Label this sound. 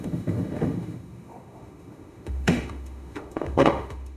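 stirring pot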